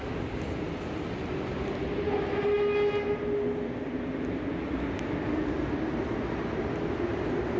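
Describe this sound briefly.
A metro train running in the station, a steady low rumble carried down the passageways.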